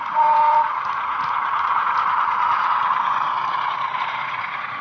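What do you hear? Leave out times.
Model Hymek diesel-hydraulic locomotive's DCC sound decoder playing its engine sound through the loco's small speaker, running steadily and swelling as the model passes closest before easing off. A two-note horn sounds.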